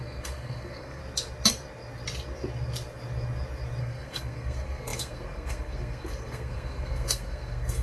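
Two people eating at a table: chewing, with scattered sharp clicks and clinks of metal spoons and chopsticks on dishes, the loudest about one and a half seconds in, over a low steady hum.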